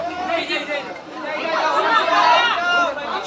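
Several people talking over one another at once: indistinct crowd chatter with no single voice clear.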